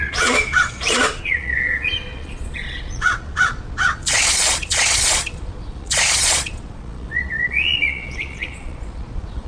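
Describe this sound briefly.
Birds chirping in short repeated phrases.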